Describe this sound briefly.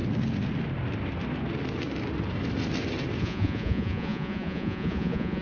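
New Shepard rocket's BE-3 liquid-hydrogen/liquid-oxygen engine burning at full thrust on ascent, heard from the ground as a deep, noisy rumble.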